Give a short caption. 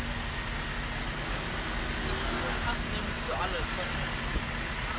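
City street traffic: a steady low rumble of passing cars and buses.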